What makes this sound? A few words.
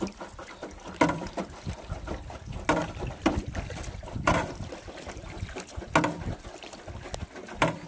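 boat paddle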